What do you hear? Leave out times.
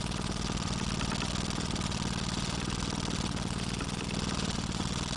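1946 Maytag Model 72 twin-cylinder two-stroke engine running steadily with a fast, even firing beat. The owner says it is worn and crying out for new bushings and rings.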